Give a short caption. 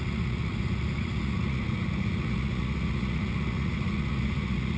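Small propeller plane's engine and propeller droning steadily in flight, heard from inside the cockpit over the wind noise on the airframe.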